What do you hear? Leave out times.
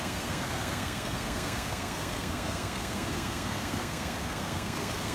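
Water rushing down a steep concrete chute in heavy white-water flow: a loud, steady roar of falling and churning water that does not change.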